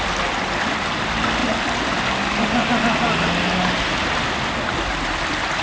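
Shallow stream flowing over stones and ripples past a bridge pier, a steady even rush of water.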